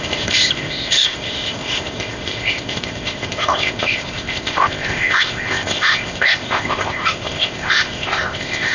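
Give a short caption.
Black-crowned night heron nestlings calling.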